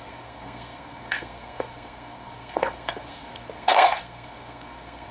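Handling noises around a small clear acrylic enclosure: a few light clicks and taps, then one louder brief scuffing rustle a little after three and a half seconds in, as a tissue bundle is set inside and a paintbrush is picked up.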